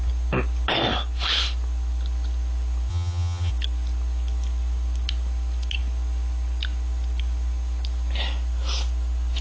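A short, loud burst of breath about half a second in, with a smaller one just before and after it, much like a sneeze. A few light clicks follow. Near the end, cup rice noodles are slurped in, twice.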